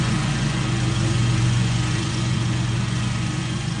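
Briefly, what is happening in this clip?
Scag Tiger Cat II zero-turn mower running steadily while cutting thick grass, engine and blades together.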